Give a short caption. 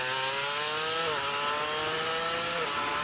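Two-stroke shifter kart engine accelerating hard out of a corner.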